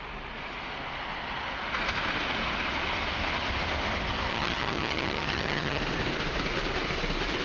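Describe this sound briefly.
Electric passenger train passing through a station at speed.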